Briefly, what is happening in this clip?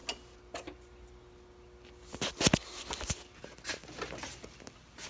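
A string of sharp clicks and clattering knocks from hand tools and the phone being handled over a cluttered metal toolbox.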